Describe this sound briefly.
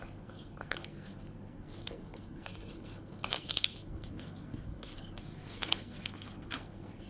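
A sheet of white paper being handled and folded by hand: irregular crinkling and rustling with small sharp crackles as it is pressed flat and creased, a few of them louder now and then.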